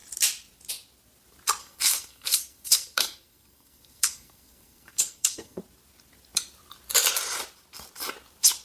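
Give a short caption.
Close-miked eating of boiled snow crab legs by hand: frequent short, sharp cracks and snaps of crab shell mixed with wet sucking and smacking mouth sounds, with a few longer slurps as meat is sucked from the shells.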